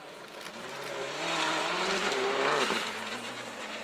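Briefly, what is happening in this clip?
Rally car engines at full throttle on a special stage, the revs rising and falling with each gear change.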